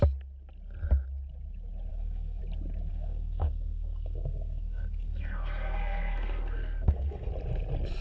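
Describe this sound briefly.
A diver breathing underwater through a regulator: several uneven breath cycles, hiss alternating with lower bubbling rumble. A few sharp knocks come in between.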